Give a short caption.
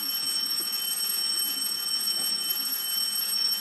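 Alarm clock ringing on and on as a steady, unbroken high-pitched tone, with nobody switching it off.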